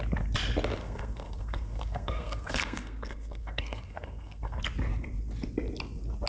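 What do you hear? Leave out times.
Close-miked biting and chewing of a chocolate-coated ice cream bar, its hard chocolate shell cracking in many irregular sharp crunches.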